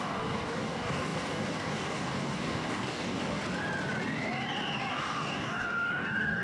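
Roller coaster train running fast along its track with a steady rumble, and a high, wavering wail rising over it in the second half.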